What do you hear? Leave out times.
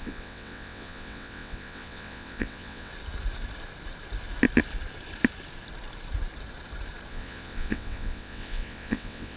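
Steady rush of fast river current around a small pontoon boat.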